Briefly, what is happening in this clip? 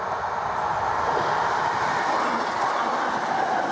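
Belgian local passenger train, an electric multiple unit, approaching and passing at speed.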